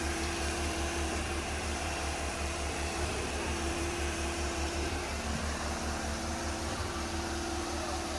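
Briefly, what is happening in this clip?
Trailer-mounted concrete line pump running steadily as concrete is pushed through its hose: a constant engine drone with a fast, even low pulsing.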